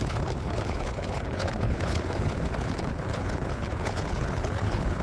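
Thunderstorm at night: a steady low rumble with many faint short ticks scattered through it.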